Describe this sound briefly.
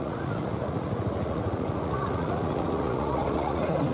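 Buses and other road vehicles driving past with steady engine noise.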